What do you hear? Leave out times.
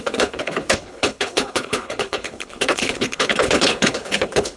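RAP4 M60 paintball machine gun firing.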